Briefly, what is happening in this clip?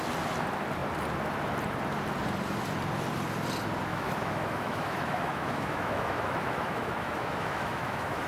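Steady waterfront ambience: wind on the microphone and moving water, under a low, continuous rumble of distant engines.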